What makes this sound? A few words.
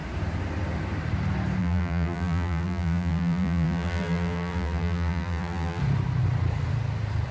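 rumble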